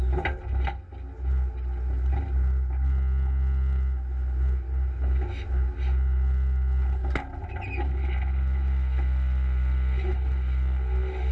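Case skid steer loader's diesel engine running steadily under work, with a deep steady rumble and a few sharp knocks, twice near the start and once past the middle.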